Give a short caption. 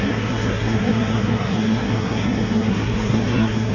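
Sany SY135 excavator's diesel engine running steadily under load, heard from inside the cab while the bucket is worked.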